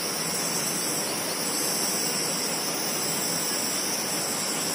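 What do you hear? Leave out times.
Steady background hiss with a faint, even high-pitched ringing band and no distinct events.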